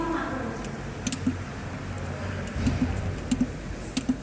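Membrane keypad buttons on a vacuum conveyor's control panel being pressed, a series of short clicks: a pair early on, a few more in the middle and a quicker run near the end.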